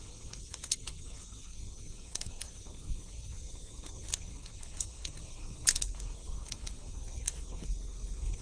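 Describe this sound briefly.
Scattered light metallic clinks and ticks of hand tools and BMX bike parts being handled as the crank and sprocket are fitted, a few clinks standing out louder than the rest.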